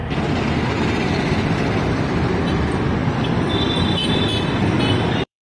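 Busy city street traffic noise from passing vehicles. A high-pitched vehicle horn honks over it in the second half, and the sound cuts off abruptly just before the end.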